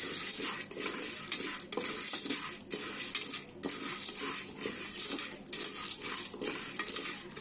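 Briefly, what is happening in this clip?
Wooden spatula stirring dry popcorn kernels in oil around the bottom of an aluminium pressure cooker: a dense, scratchy rattle of kernels scraping against the metal pot.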